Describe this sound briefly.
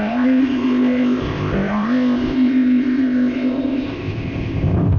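Polaris IQR snowmobile's two-stroke engine revving hard as the sled rides across snow.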